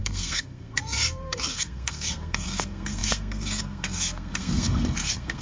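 A steel cleaver blade being sharpened by hand with a whetstone: quick scraping strokes of stone on metal, about three a second.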